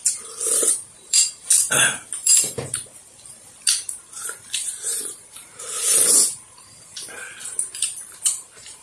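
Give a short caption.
Metal spoons clicking and scraping against small ceramic bowls while two people eat bánh canh noodle soup, with short slurps between the clicks.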